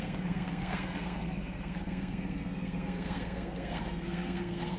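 Motorboat engine running steadily at an even, unchanging pitch, with wind and water noise.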